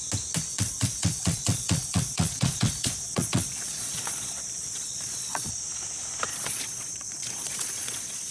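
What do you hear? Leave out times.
Steady high-pitched insect chorus of tropical forest.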